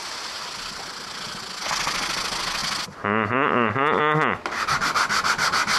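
Sandpaper rubbing by hand over cured steel-epoxy filler on a car's trunk lid: a steady scratchy rubbing, then quick back-and-forth strokes at about five a second near the end. About three seconds in, a loud pitched, wavering tone breaks in for about a second and a half.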